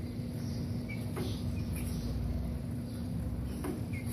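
Caged birds giving a few faint, short high chirps, with two light knocks as birds hop onto the cage perches, the second as another bird lands beside the young thrush. A steady low hum runs underneath.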